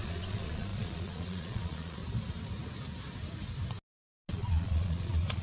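Steady outdoor background noise, a low rumble under a hiss. It drops out completely for about half a second around four seconds in, then returns with a few faint clicks.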